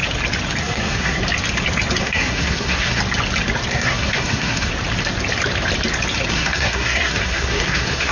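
Steady trickling of running water over a low constant hum, with a few faint chirps.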